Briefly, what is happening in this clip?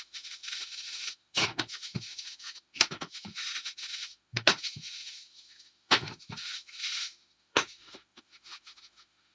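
Handling and scrubbing of a steel pistol frame and its small parts: bouts of rubbing and scraping noise with sharp metal knocks and clinks as pieces are set down on a wooden table.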